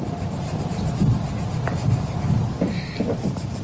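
Colored pencil shading on sketchbook paper: the soft, steady scratch of the lead rubbing back and forth, with a small knock about a second in.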